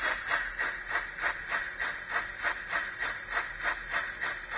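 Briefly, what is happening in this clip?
DCC sound decoder of a Trix H0 model of the Bavarian Gt 2x4/4 Mallet steam locomotive, playing steam-locomotive chuffing through the model's small onboard speaker.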